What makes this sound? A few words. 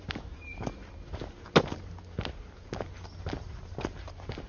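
footsteps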